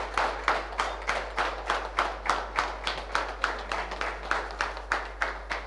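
A small group of people clapping their hands in a steady rhythm, about four claps a second.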